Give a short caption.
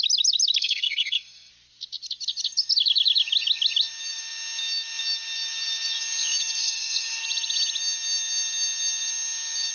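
Songbirds singing: several quick trills of rapid repeated high notes.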